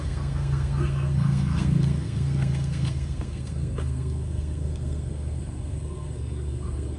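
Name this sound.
vehicle engine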